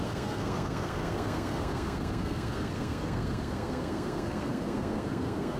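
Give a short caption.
Atlantic Ocean surf on a sandy beach, with wind buffeting the microphone: a steady noise, strongest in the low end, with no single break standing out.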